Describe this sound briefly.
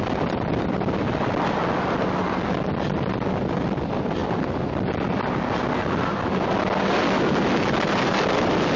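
Motorboat running at speed, its engine a steady drone under the rush of water from the wake and wind buffeting the microphone.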